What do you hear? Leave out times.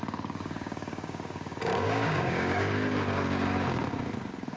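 Small petrol engine of a water pump set running steadily after the pump has been primed with water.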